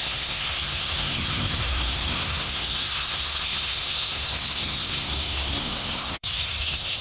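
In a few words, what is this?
frying food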